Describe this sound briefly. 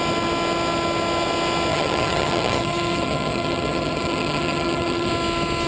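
Multiplex EasyStar II's electric pusher motor and propeller whining steadily in flight.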